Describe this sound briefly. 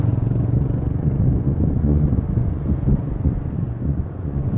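Engine of a small vehicle running steadily while riding along a town street, heard from on board, with traffic noise around it.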